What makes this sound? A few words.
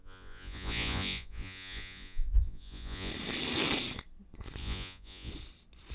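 breathing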